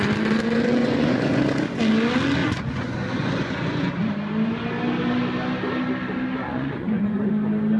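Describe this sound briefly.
Drag car's engine at full throttle on a quarter-mile pass, pulling away down the strip.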